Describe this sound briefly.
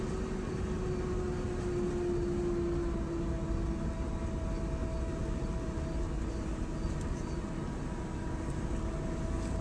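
Electric drive motor of a Porsche 914 EV conversion whining under load as the car climbs a steep hill in first gear on a nearly flat battery, heard from inside the cabin over low road rumble.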